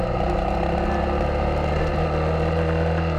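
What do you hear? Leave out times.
Suzuki DR650's single-cylinder four-stroke engine running under way on a dirt road. The engine note holds steady.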